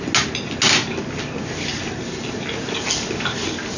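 Close-miked eating of stir-fry noodles with a plastic fork: two sharp clicks about half a second in, then faint chewing and mouth sounds.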